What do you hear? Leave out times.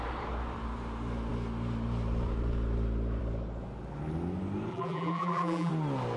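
Car engines revving hard on the street: first a BMW sedan.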